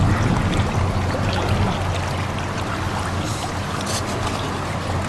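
Steady wind and small waves lapping on choppy lake water.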